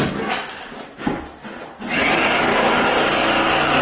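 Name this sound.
reciprocating saw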